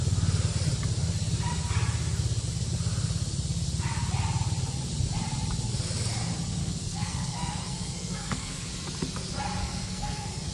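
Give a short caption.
Outdoor ambience: a steady low rumble.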